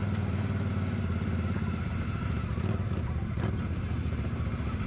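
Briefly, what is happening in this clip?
Can-Am Renegade 1000R ATV's V-twin engine running steadily while riding down a trail, with scattered clicks and rattles.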